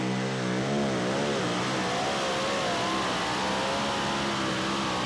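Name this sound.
truck engine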